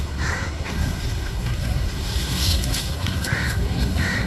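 A crow cawing: three short, harsh calls, one about half a second in and two close together near the end, over a steady low rumble.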